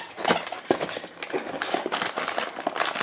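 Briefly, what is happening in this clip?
Cardboard blind box handled and opened by hand, with a run of sharp clicks and crackles.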